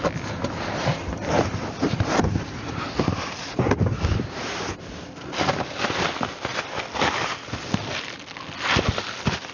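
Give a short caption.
Plastic underbelly panel of a fifth-wheel trailer being pulled down by hand, a run of irregular cracks and snaps as it flexes and bends.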